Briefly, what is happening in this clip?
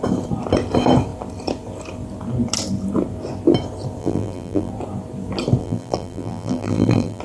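Pieces of dry clay being bitten and chewed close to the microphone: irregular crunching, with a few sharper snaps as chunks break.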